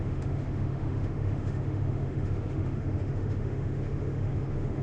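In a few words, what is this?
tractor engine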